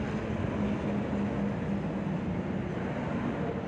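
Ten-wheel lorry in motion, heard from inside the cab: steady diesel engine hum with road and tyre noise.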